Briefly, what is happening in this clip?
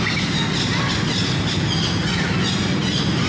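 A steady low rumble with birds chirping over it.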